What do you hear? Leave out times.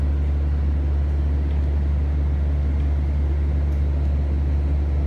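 Steady, loud low drone heard from inside a vehicle moving slowly along, its engine running evenly.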